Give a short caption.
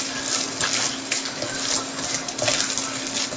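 Gloved hand kneading seasoned ground pork in a stainless steel bowl: irregular wet squishing, over a steady faint hum.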